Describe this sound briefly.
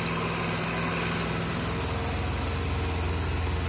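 Zetor tractor engine running, heard close to its vertical exhaust stack.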